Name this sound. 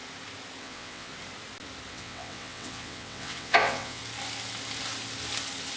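stir-frying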